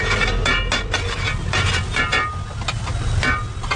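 A metal spoon clinking and scraping against a black iron frying pan as butter is spread in it, in several sharp ringing strikes, with a light sizzle from the butter melting over a steady low rumble.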